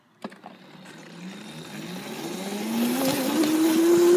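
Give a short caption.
Razor electric dirt bike pulling away.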